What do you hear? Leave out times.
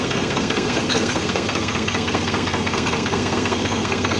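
Ford 3055 tractor engine running as gears are changed on its unsynchronised transmission, with the engine speed adjusted for each shift.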